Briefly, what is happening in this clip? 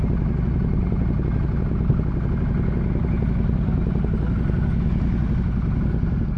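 Ducati Multistrada 1200S's L-twin engine running steadily on the move, with a low engine note.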